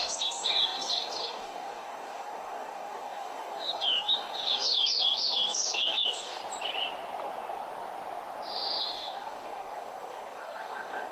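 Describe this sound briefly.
Small songbird chirping.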